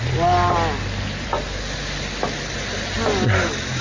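Steady outdoor hiss with a short voiced sound from a person near the start and another about three and a half seconds in, and two faint ticks in between.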